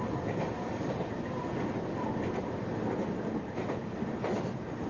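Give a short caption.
Meitetsu 1200 series electric train running steadily at speed, heard from on board.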